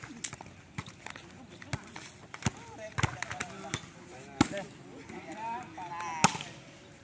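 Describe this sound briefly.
Sharp smacks of a volleyball being struck by hand and bouncing on a concrete court, a dozen or so scattered through, with players' voices calling out between them.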